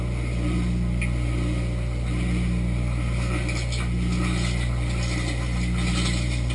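Dishwasher on a rinse cycle, heard from inside the tub: the pump motor hums steadily with a throb that repeats about every one and a half seconds, while water spray hisses and spatters, growing stronger about halfway through.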